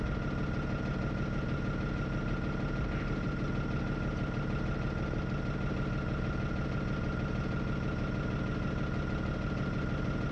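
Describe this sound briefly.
Hino truck's diesel engine idling steadily with a steady high whine above it, run to build brake air pressure while alcohol thaws ice in the air-brake lines.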